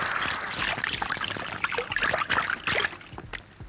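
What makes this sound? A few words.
water hose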